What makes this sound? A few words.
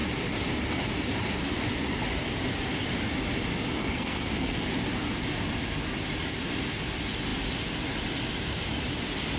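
freight train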